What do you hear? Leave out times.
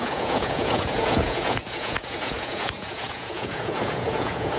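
DEBAO-138S high-speed paper cup forming machine running in production, its mechanism making a fast, steady clatter of clicks and knocks.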